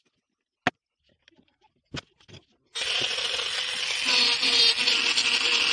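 Two sharp knocks, then about halfway through a handheld rotary tool with a small burr bit starts up and runs steadily, grinding and carving into wood with a whine.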